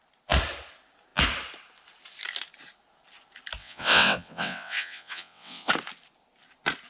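Axe splitting firewood on a chopping block: three sharp cracks about a second apart, then lighter knocks and clatter of wood, and one more sharp crack near the end.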